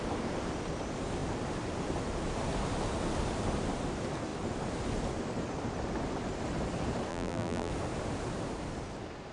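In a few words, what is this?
ambient noise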